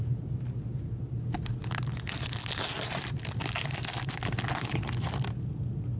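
A pack of O-Pee-Chee hockey cards being torn open by hand, its wrapper crinkling and crackling for about four seconds from about one and a half seconds in.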